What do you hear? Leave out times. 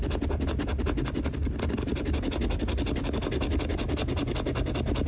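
Edge of a metal challenge coin scraping the coating off a paper scratch-off lottery ticket: a continuous run of rapid back-and-forth scratching strokes.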